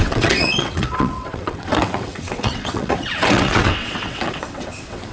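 A front door and a metal screen door being opened and pushed shut, with latch clicks, a few short squeaks and knocks. The loudest knocks come a little under three and a half seconds in.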